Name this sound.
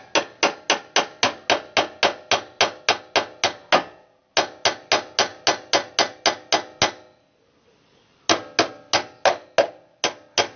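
hammer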